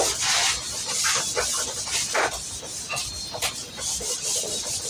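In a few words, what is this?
whiteboard eraser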